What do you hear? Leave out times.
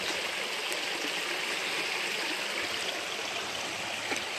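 A small woodland creek running over a limestone bed, a steady rush of water throughout. A few sharp clicks of footsteps on the leafy bank.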